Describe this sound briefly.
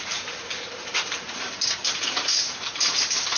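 Sequins and their small plastic packet being handled and sprinkled out: light rustling and small clicks and patter.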